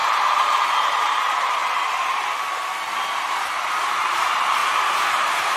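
Large crowd cheering, a steady, even roar of many voices with no single voice standing out.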